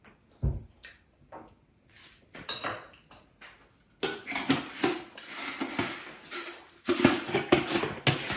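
Kitchen clatter of dishes and cutlery, with a plastic jar being handled and its lid twisted; scattered clicks at first, growing into dense clattering about four and a half seconds in. About eight and a half seconds in, this gives way to the steady low rumble of a bus running.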